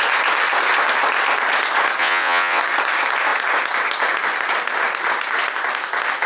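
A group of people applauding, with dense clapping that slowly thins and fades toward the end.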